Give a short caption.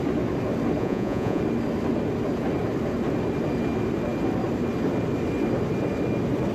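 Loud, steady engine-room noise of a Sulzer 6RTA62 six-cylinder two-stroke main engine running at full speed, with a faint steady high whine above the low machinery noise.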